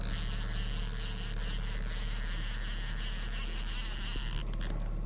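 Fishing reel's drag buzzing steadily as a hooked salmon pulls line, stopping abruptly near the end, over the steady low hum of the boat's outboard motor.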